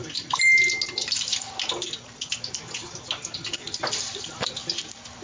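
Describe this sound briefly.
Battered fish fillets deep-frying in hot oil in a steel wok: a steady sizzle full of small crackles.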